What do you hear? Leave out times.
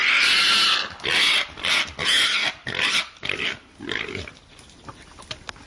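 Wild boar grunting and squealing, mixed with loud sharp cracks and knocks.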